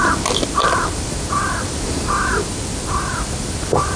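A crow cawing faintly and repeatedly, about six evenly spaced caws a little under a second apart, over near silence.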